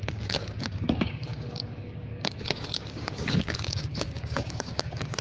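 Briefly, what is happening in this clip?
Taped cardboard parcel being cut and torn open: scissors snipping and packing tape and cardboard crackling and ripping in a rapid, irregular run of sharp clicks.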